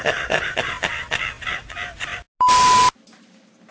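A man laughing hard in quick repeated bursts that die away. A little past two and a half seconds in comes a short, steady beep.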